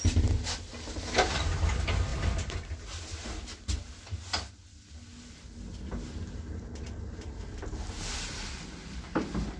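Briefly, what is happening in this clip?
KONE traction elevator (1950, modernised 2004) at work: a steady hum with scattered clicks.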